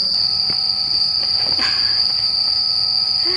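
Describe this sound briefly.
Crickets trilling in a steady, unbroken high-pitched chorus, with faint voices and a few light clicks underneath.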